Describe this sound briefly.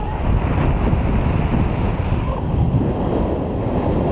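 Airflow of a paraglider in flight buffeting the camera's microphone: a loud, steady rush of wind noise, heaviest in the low range.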